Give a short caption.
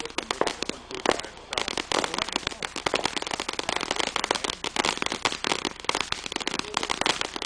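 Ground fountain firework spraying sparks and crackling with a dense, rapid stream of sharp pops.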